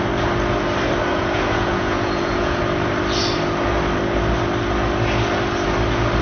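Aquarium air pump humming steadily while its air stone bubbles into a glass fish bowl, with a brief louder swell near the end.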